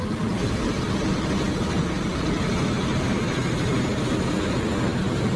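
Heavy mining machinery running: a Liebherr mining excavator and a large haul truck, with the excavator loading dirt and rock into the truck's bed. The noise is loud and steady, heaviest in the low end. A steady pitched tone stops within the first half-second.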